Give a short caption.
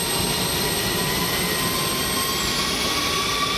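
F-16 jet engine running.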